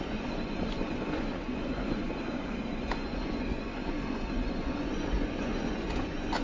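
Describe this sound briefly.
Mountain bike rolling down a dirt singletrack: steady tyre and trail noise with short rattles and knocks from the bike going over bumps.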